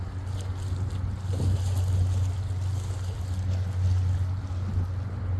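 Steady low rumble of wind buffeting the microphone, with faint water lapping at the shore.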